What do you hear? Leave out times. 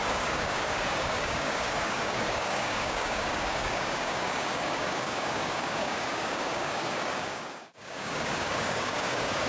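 Small rocky forest stream rushing over stones: a steady, even water noise.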